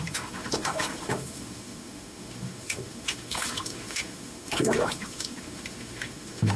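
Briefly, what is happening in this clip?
Ducklings paddling in shallow water in a plastic tub: a constant patter of small splashes and drips, with a few louder splashes or knocks.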